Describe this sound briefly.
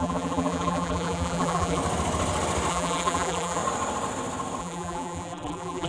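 JR West 115 series electric train standing at a platform, its under-floor equipment running with a steady hum and a steady whine.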